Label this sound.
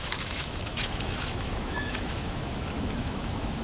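bird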